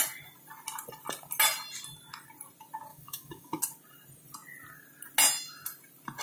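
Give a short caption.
Steel idli plates and a silicone basting brush knocking against each other and a glass bowl while the plates are greased with ghee: a series of scattered sharp clinks.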